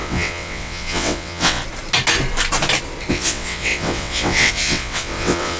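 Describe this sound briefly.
Hands handling a homemade wire-brush spindle: scattered light clicks and knocks of metal parts.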